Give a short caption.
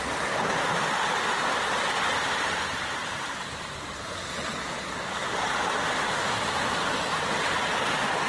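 Small waves breaking and washing up the shore.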